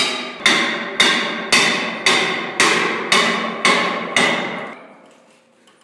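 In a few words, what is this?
axe on bar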